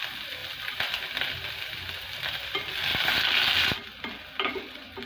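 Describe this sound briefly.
Chopped onions frying in hot oil in a pot.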